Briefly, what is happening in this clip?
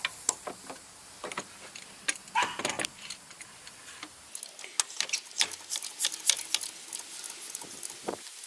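Compressed air fed into cylinder 4 hissing steadily out through the intake, which means that cylinder's intake valve is open and it is not on its compression stroke.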